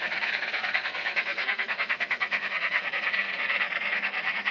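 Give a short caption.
Bachmann Double Fairlie model locomotive's DCC sound decoder playing a fast, steady steam-engine chuff through its small, tinny speaker.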